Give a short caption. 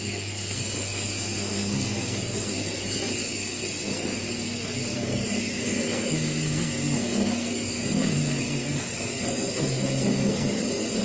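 Heavy machine-shop machinery running steadily, a vertical lathe among it: a steady high whine over a low hum, with low tones that shift in pitch now and then.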